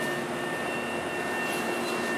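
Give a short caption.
Steady hum and high whine of a stationary electric commuter train idling at the platform, made up of several held tones over an even background noise.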